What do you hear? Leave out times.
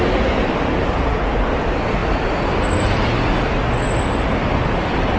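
Steady road traffic noise of a city street: motor vehicles running past with a constant low rumble.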